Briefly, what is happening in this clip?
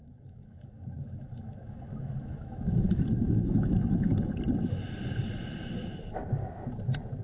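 Scuba breathing through a regulator, heard underwater.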